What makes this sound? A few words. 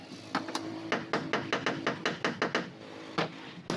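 hammer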